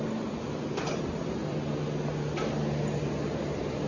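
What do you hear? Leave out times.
Steady low hum of air-conditioning or ventilation.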